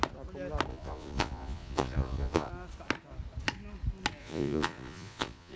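Earth being tamped with a rammer inside the formwork of a rammed-earth wall: sharp, evenly spaced blows, a little under two a second.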